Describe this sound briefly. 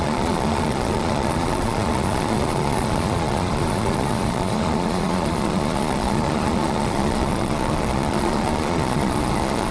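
Steady engine drone and tyre and road noise heard inside a car's cabin cruising at highway speed.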